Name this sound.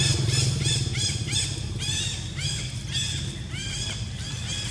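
engine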